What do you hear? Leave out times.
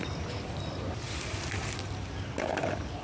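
Birds chirping over steady outdoor ambience, with a few brief rustles and knocks from a bamboo picking pole and leafy branches being handled.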